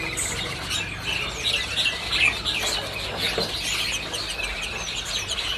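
Many caged songbirds chirping and calling at once: a dense chatter of short high chirps, with a brief rapid trill near the start.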